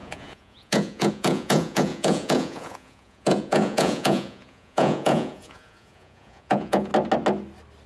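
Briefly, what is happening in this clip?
Cordless drill/driver driving screws in short bursts, alternating with runs of quick hammer taps seating the metal step cover of a van's sliding-door sill.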